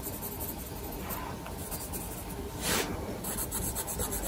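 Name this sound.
pencil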